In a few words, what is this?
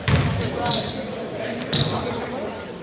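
basketball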